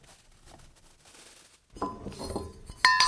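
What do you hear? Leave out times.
Ceiling fan parts being unpacked by hand: clear plastic wrapping rustling and crinkling, with scattered clicks and clinks as metal and plastic parts are handled and set down.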